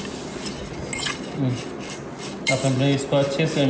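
A steel spoon stirring cut lemon pieces coated in salt and turmeric in a stainless steel bowl. The spoon scrapes and clinks against the metal, with a few sharper clinks.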